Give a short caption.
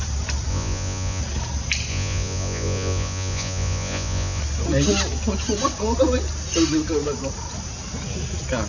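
Insects calling in one steady, high-pitched drone.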